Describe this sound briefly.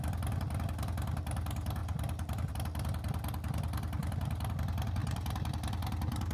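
Harley-Davidson Night Train's Twin Cam 88B V-twin engine idling steadily through its black twin exhaust pipes.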